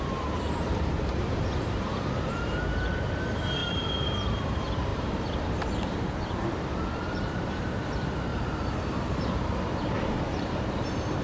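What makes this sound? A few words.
siren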